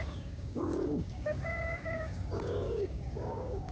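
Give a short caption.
Domestic cats yowling during mating.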